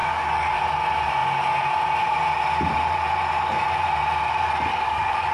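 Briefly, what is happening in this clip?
HO scale model coal train running past: the ScaleTrains GE C39-8's LokSound decoder plays a steady diesel engine sound over the running noise of the hopper cars' wheels on the track.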